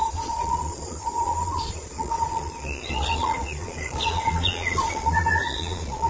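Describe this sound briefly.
Outdoor ambience: an insect, likely a cricket, trilling in short regular pulses, with birds chirping on and off.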